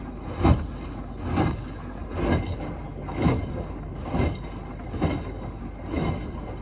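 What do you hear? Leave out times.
Beko B3W5942IW front-loading washing machine in the final rinse of a Quick 60° programme with Fast+, its drum tumbling the wet laundry through rinse water.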